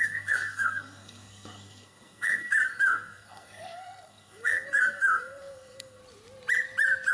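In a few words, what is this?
cuckoo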